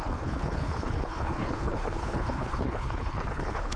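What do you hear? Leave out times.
Steady wind buffeting the microphone, with tyre and road rumble, while riding an Uberscoot electric scooter at speed.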